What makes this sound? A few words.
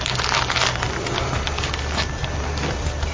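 tortilla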